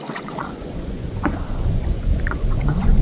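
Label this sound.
wind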